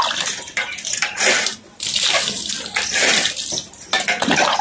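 Water splashing and streaming off a water buffalo's wet hide as it is washed by hand, in irregular splashes with a brief pause about two seconds in.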